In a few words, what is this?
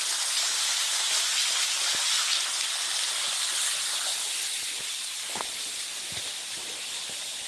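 stream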